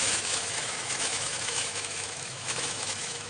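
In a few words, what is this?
plastic bag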